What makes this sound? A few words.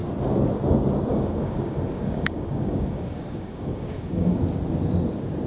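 thunder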